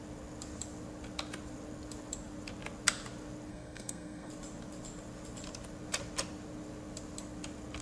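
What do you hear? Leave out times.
Computer keyboard typing and clicking: short, irregular keystrokes scattered throughout, a few sharper than the rest, over a faint steady hum.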